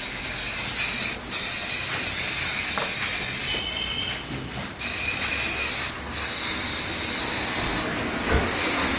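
Diesel steam cleaner's nozzle hissing as a jet of hot steam is sprayed, steady apart from a few short drops in strength.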